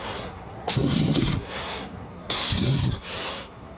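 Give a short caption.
Heavy, forceful breathing of a man doing barbell back squat reps.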